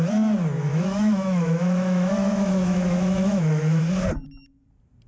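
FPV racing quadcopter's electric motors and propellers whining, the pitch rising and falling with the throttle, then cutting off suddenly about four seconds in.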